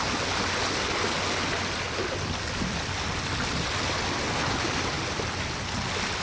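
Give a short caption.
Wind gusting on the microphone over the wash of sea water, with a steady low boat-engine drone underneath.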